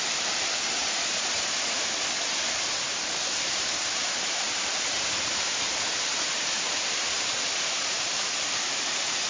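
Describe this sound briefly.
Waterfall cascading down a rocky jungle slope: a steady rush of falling water.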